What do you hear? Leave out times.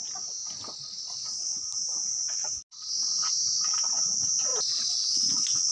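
A steady high-pitched insect chorus drones on.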